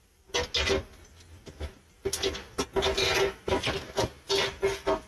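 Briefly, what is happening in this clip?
Old heating coil rubbing and scraping against the stainless steel tub of a sterilizer as it is worked loose and lifted out, in several short bouts with a faint metallic ring.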